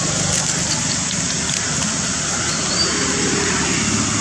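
Steady low background rumble with a fainter hiss, with no calls from the monkeys.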